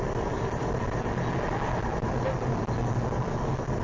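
Steady loud rumble of a vehicle driving: engine and road noise.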